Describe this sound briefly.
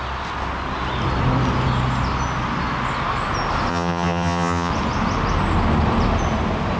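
Outdoor ambience: small birds chirping over a steady low rumble.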